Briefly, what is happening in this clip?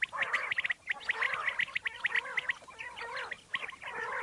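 Common quail calling in a recorded quail-hunting call track: many rapid, overlapping calls in a dense, continuous chatter.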